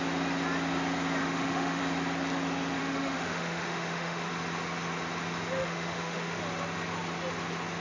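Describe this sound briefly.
Steady low hum of idling engines, with two low tones held under it.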